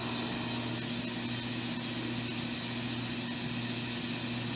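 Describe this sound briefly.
Zeiss coordinate measuring machine running as its stylus probe measures the roundness of a milled hole: a steady mechanical hum.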